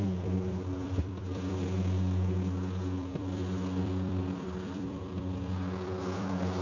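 Hart 40V 20-inch battery lawn mower running as it cuts grass: a steady electric hum with a buzz, dipping briefly in pitch at the start.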